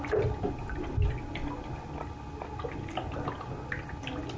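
A hand rubbing and splashing in shallow water in a bathroom sink: faint scattered drips and small splashes, with a couple of soft knocks in the first second or so.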